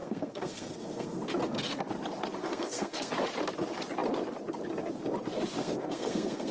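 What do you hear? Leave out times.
Summer toboggan sled running down a fibreglass trough track: a steady rumbling scrape of the sled in the channel.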